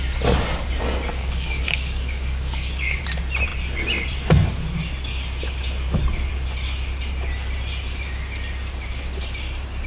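Birds chirping faintly in short repeated chirps over a low steady hum, with a few soft knocks and clicks from the rifle and scope being handled, the loudest about four and a half seconds in.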